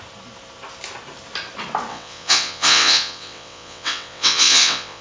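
Wrench clinking against the casters' metal mounting bolts as they are tightened onto the camera stand: a few short, sharp metallic clinks, the loudest about halfway through and again near the end.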